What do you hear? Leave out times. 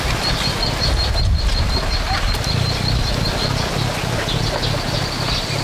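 Wind rumbling on the microphone.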